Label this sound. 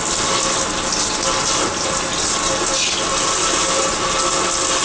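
water tap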